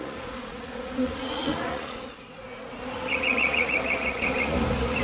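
Honeybees buzzing around beehives, a steady hum, with a brief run of high chirps about two-thirds of the way through.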